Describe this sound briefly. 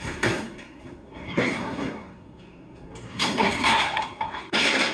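Pots and pans clattering as a kitchen drawer is rummaged through, in several separate bursts with abrupt starts and stops.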